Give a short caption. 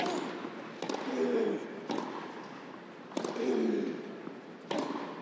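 A long tennis rally on grass.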